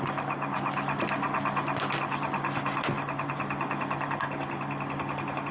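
Homemade magnet pulse motor running, its heavy disc spinning between two coils: the contact breakers firing the coils make a fast, even ticking over a steady low hum, with a few louder clicks. The breakers are sparking as they switch the coils.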